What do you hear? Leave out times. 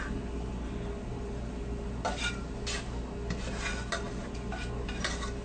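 Saucepan scraping and clinking as softened apple slices are emptied from it into a pie dish, a handful of short scrapes and knocks spread through, over a low steady hum.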